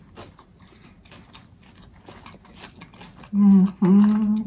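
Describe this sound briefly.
Close-up chewing of a bite of a veggie sub sandwich (soft bread roll, lettuce, cucumber, bell pepper): faint, frequent wet clicks and crunches.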